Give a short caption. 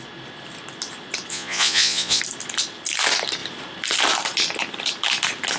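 A pack of baseball cards being torn open.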